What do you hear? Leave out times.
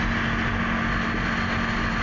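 CFMOTO CForce 500S ATV's single-cylinder engine running while riding.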